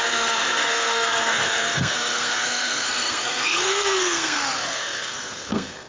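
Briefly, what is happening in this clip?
Dremel rotary tool running with a rubber polishing tip, smoothing the rough edges of holes drilled in a plastic knife sheath.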